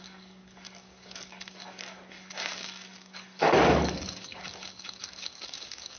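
Sequin confetti shaken out of a tube onto paper on a wooden workbench, then one sudden loud thump about three and a half seconds in that dies away over most of a second. A steady low hum runs underneath.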